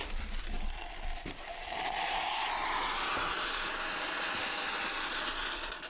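A thermite mix of magnetite black sand and aluminium powder burning, a steady loud hissing roar, with crackling in the first second or so.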